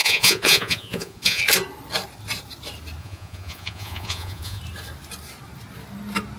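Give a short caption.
Scattered clicks, taps and light scraping of small engine parts and hand tools being handled and fitted as a Kohler Command Pro engine is reassembled; the engine is not running.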